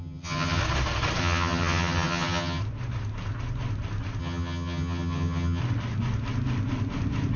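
Ceiling fan running with only two blades fitted, starting up: a steady motor hum, and a loud hiss for about two seconds just after it starts. Then comes a fast, even knocking from the fan wobbling on its mount, which is out of balance with its blades removed.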